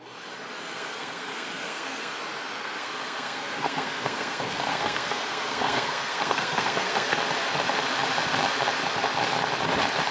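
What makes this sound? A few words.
vacuum cleaner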